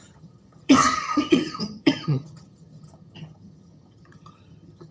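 A man coughing and clearing his throat: a sudden harsh cough about a second in and another about a second later.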